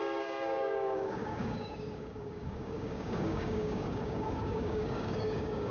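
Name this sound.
freight train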